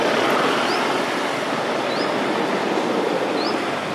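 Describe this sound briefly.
Road traffic noise.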